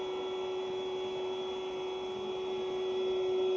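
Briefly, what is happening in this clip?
Haulotte boom lift's drive machinery running with a steady, high whine and overtones, sped up fourfold.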